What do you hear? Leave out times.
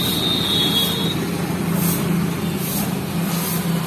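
An engine running steadily, a low hum.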